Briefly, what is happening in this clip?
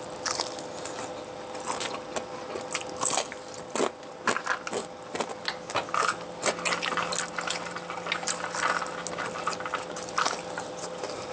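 Close-miked eating of fried chicken: a person bites and chews, with many irregular crunches and smacks. A faint steady hum runs underneath.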